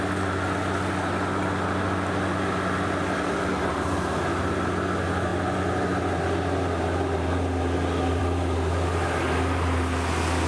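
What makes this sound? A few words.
truck engine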